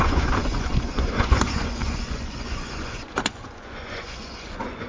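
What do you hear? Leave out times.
Mountain bike descending a dirt trail at speed: tyres rolling over the dirt with a steady low rumble, and the bike knocking and rattling over bumps.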